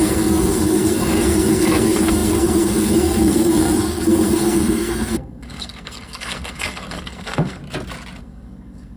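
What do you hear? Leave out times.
Kitchen tap running steadily while wet cabbage leaves are handled in a pot's silicone steamer basket.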